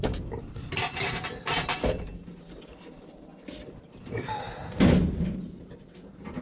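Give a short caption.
Tools and metal parts clunking, knocking and rattling as a boiler is worked on by hand: scattered irregular knocks.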